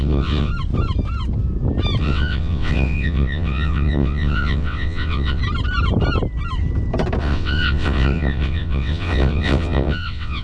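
A flock of gulls calling overhead: many short, overlapping squawks and cries, some bending up and down in pitch, with a steady low rumble underneath.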